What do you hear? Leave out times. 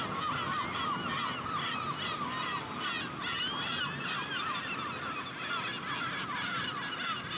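A flock of birds calling: many short honking calls overlapping densely, slowly getting quieter.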